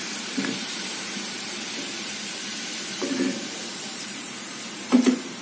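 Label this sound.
frying oil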